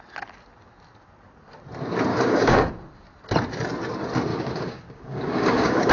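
Sliding side door of a Renault Trafic / Vauxhall Vivaro / Nissan Primastar van running along its track on a newly fitted roller. It rolls shut and ends in a thud about two and a half seconds in, then a sharp click, then it rolls open and rolls shut again with another thud near the end.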